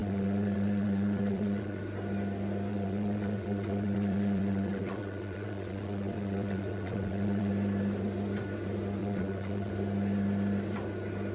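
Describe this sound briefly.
Coal Iron Works 12-ton hydraulic forging press: its pump motor runs with a steady hum while the ram presses a hot 35 mm square steel bar between flat dies.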